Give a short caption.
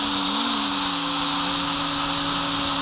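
Small Hubsan H507A quadcopter's motors and propellers whirring while held in the hand.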